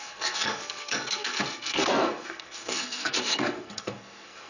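Exhaust expansion chamber of a Ski-Doo MXZ 440 snowmobile being pulled and shifted out of its mounts by hand: a run of scraping, rubbing and knocking noises, loudest about two seconds in.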